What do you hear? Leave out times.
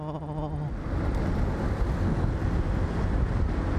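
Riding on a small Honda automatic scooter: steady wind and road noise over its single-cylinder engine running at speed, with traffic around.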